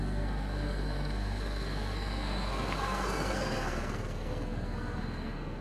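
Honda CB500X motorcycle's parallel-twin engine riding past, growing louder to a peak about two and a half seconds in and then fading, with a thin high steady whine running through it.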